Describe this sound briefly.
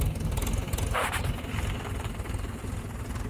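Diesel engine of a red Mahindra tractor running close by, ticking over at idle with a steady low clatter.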